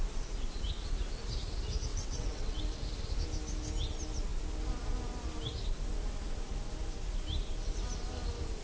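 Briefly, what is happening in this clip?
Flying insects buzzing in passes that come and go, with quick high bird chirps throughout, over a steady low rumble.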